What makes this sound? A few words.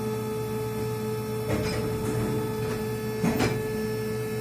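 injection moulding machine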